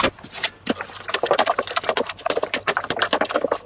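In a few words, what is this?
food preparation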